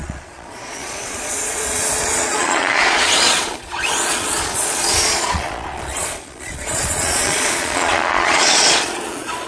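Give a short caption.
Electric-converted 1/8 scale Hot Bodies RC car driving on asphalt: its electric motor and tyres make a rough, rasping noise that swells and fades again and again as it speeds up, slows and passes back and forth.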